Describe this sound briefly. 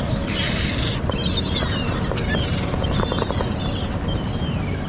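Many small, quick, high bird chirps over a steady rush of wind and water noise.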